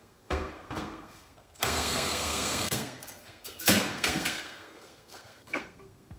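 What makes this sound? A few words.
cordless drill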